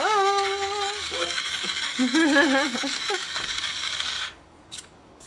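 Small geared motors of an Arduino-driven painting robot whirring. They cut off about four seconds in, then run again in two short spurts.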